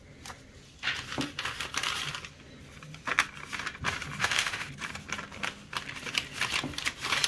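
Baking parchment rustling under hands that lay and straighten a lattice-cut sheet of puff pastry over the filling: faint, irregular rustles starting about half a second in, with a short lull near the middle.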